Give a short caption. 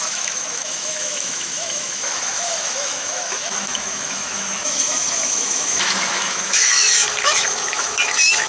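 Curry bubbling and sizzling in a metal karai over a wood fire, with a spatula stirring it and light clicks throughout.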